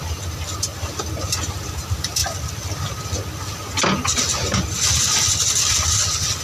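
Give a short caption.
Open-air ambience aboard a small wooden fishing boat: a steady low rumble like wind on the microphone, with scattered light knocks.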